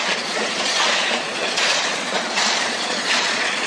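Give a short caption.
Steam locomotive running close by, its exhaust chuffing in a steady rhythm over a loud hiss of steam.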